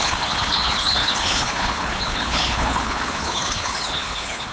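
Outdoor ambience of small birds chirping over a steady background hiss, fading out near the end.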